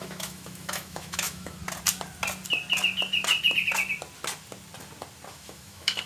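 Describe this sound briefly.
Scattered metal clinks and knocks as the cylinder of a Honda Vario 125 engine is worked loose with hand tools and pulled off its studs.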